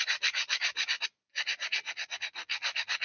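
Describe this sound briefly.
Sandpaper rubbed by hand in quick back-and-forth strokes on the rusty metal of a blender motor's rotor assembly, sanding off rust and crust.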